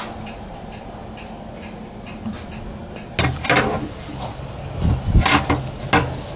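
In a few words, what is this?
knife sharpening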